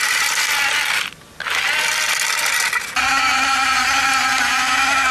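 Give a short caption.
Remote-control toy wheel loader's electric drive motors and gears whining in repeated short bursts, stopping and starting as it is driven and working its bucket.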